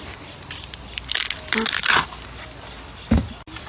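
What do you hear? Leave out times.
Dry bamboo leaves and twigs crackling and rustling underfoot and under hand as a person moves through bamboo undergrowth.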